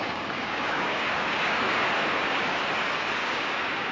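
Small waves breaking and washing up on a sandy shore: a steady rush of surf that swells a little midway.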